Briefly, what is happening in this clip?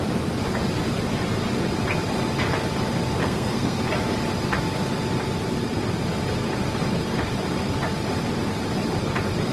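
1986 Miller TP 104-4C four-colour sheetfed offset printing press running: a steady mechanical hum and hiss with scattered light clicks.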